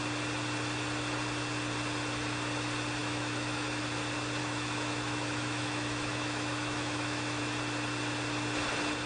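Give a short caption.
Hair dryer running steadily: a constant rush of blown air over a low motor hum, with a thin high whine on top.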